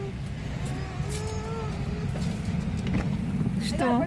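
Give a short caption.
Car cabin rumble, steady and low.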